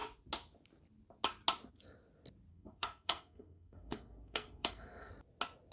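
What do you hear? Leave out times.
Torque wrench clicking as intake manifold bolts are tightened to 9 foot-pounds: about fourteen sharp clicks at uneven intervals, often in pairs.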